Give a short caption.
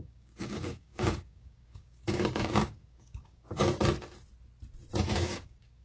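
Kitchen knife slicing through a peeled onion half on a plastic cutting mat.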